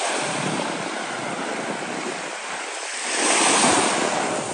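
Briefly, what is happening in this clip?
Small waves breaking and washing up onto a sandy beach.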